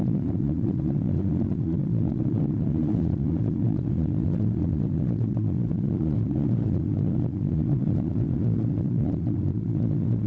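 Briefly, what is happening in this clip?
Steady low roar inside the economy cabin of a Boeing 777-300 in flight: jet engine and airflow noise heard at a window seat beside the wing.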